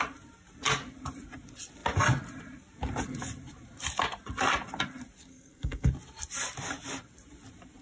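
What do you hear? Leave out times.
Hard plastic graded-card slabs clicking and clacking as they are handled and set down on a table: a handful of sharp knocks spread through, with quiet between.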